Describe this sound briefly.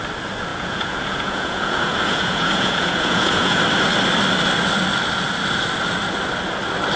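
A vehicle's engine running steadily on the move, mixed with road and wind noise on the riding camera's microphone, swelling a little now and then.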